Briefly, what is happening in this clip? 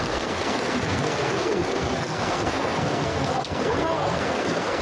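A steady, loud hiss that sounds like rain, with scattered voices from a crowd underneath.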